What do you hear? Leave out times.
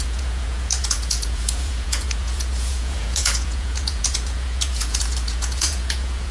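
Typing on a computer keyboard.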